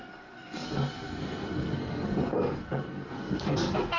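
Several dull knocks and thumps, about four spread over the few seconds, aboard an electric commuter train standing at a station platform, with a hiss coming in a little before the first second.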